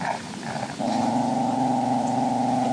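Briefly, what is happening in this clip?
Wire-haired fox terriers growling in play-fighting.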